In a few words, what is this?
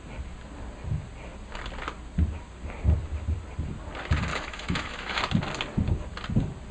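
pencil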